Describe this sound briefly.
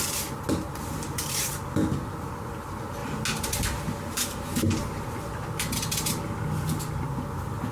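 Paring knife cutting the cores out of green apple quarters held in the hand, with scattered small clicks and taps and a few louder knocks as the knife and apple pieces meet the plastic cutting board.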